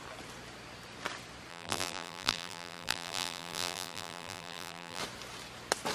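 Scattered sharp knocks and snaps with soft crunchy rustles, like someone moving about and handling wood and branches on the forest floor. A quick run of louder snaps comes near the end.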